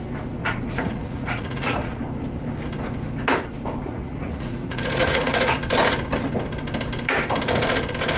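Kitchen knife chopping cooked chicken breast on a wooden cutting board: irregular knocks of the blade against the board. Two knocks, about three and a half and seven seconds in, are sharper than the rest.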